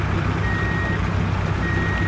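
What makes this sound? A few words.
reversing alarm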